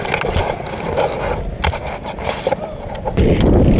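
Scattered clicks and knocks, then a little over three seconds in a loud rough rumble starts: a BMX bike's tyres rolling over a flagstone path.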